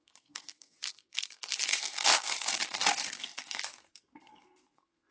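Foil wrapper of a football trading card pack crinkling and tearing as it is ripped open: a dense crackle lasting about two seconds, after a few light taps of cards.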